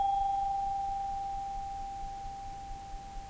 METLImpt Sai Weapon Foley Long Ring, Harmonics
I recorded my Sai to get a variety of metal impacts, tones, rings, clangs and scrapes.
impact, metal, strike